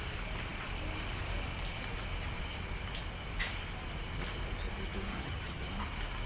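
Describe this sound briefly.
Crickets chirping in repeated short pulsed trills, over a steady high insect whine and a faint low rumble.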